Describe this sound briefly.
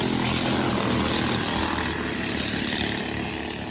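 Racing karts running laps on a dirt oval.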